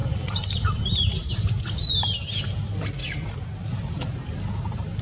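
Baby monkey giving a quick run of high-pitched squeals that bend up and down in pitch, about eight over some three seconds, then falling quiet, over a steady low rumble.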